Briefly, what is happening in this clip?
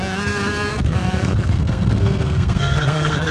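Shifter kart's two-stroke engine run hard, its pitch climbing and dropping sharply again and again as the kart accelerates through the gears and backs off.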